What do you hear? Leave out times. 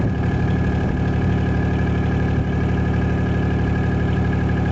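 Vehicle engine and road noise heard from inside the cabin while driving at a steady speed.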